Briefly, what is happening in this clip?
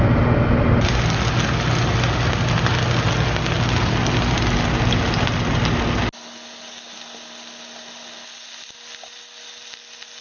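A microwave oven humming as it runs.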